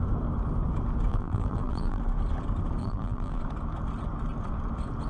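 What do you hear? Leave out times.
Wind rushing over the microphone and tyre noise from a Black Tea Bonfire X electric motorcycle riding steadily along a paved lane, with a faint steady hum underneath.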